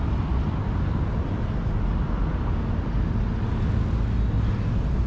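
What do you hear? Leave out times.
Steady road traffic: vehicle engines running and passing in a continuous low rumble.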